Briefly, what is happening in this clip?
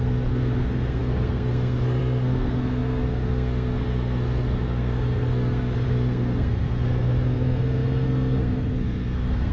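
Can-Am Spyder F3's three-cylinder engine running at low cruising speed, heard from on the machine. It gives a steady drone whose pitch shifts slightly a couple of times as the throttle changes.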